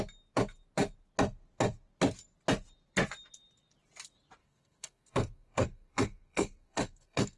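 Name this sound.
hammer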